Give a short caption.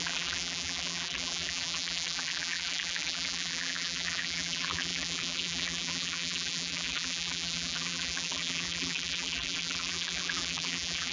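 Flour-dredged chicken pieces frying in hot oil in a stainless steel pan.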